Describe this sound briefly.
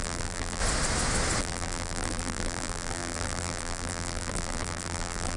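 Steady roar of the Iguazu Falls, many large waterfalls pouring over cliffs into the gorge: an even, unbroken rushing noise.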